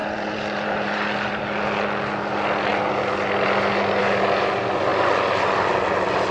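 Helicopter flying overhead: a steady engine hum with several held tones under a rushing noise. It grows a little louder through the middle and cuts off suddenly at the end.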